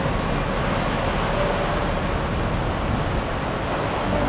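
A vehicle on the move, most likely a four-wheel drive on a dirt road: a steady rumble of engine and road noise. A faint steady hum joins near the end.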